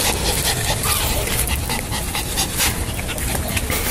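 Yorkshire terrier panting faintly, worn out after a long spell of play.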